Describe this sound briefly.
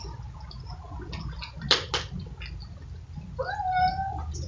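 Several cats crunching dry kibble: many short, irregular crunches and clicks.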